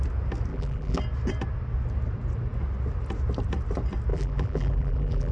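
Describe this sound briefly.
Kitchen knife clicking and scraping against a cutting board and bone while cutting apart cooked bear feet.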